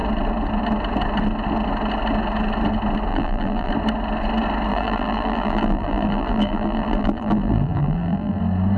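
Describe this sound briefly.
A 50cc four-stroke motorized bicycle engine running while the bike is ridden over rough grass, with a few knocks from the bumpy ground.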